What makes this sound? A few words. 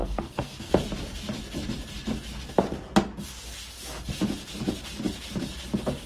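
dough rolling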